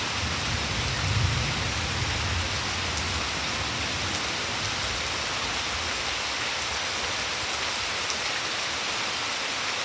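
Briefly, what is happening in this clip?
Steady rain falling on a garden and flagstone patio.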